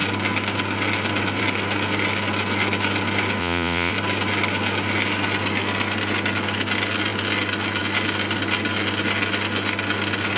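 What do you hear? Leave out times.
South Bend 9 lathe running while a large twist drill bores a cross hole through steel tubing spun in a four-jaw chuck: a steady motor hum under a constant cutting rattle.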